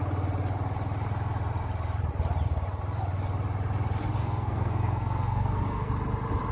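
Motorcycle engine running steadily at low speed while riding along a dirt forest track.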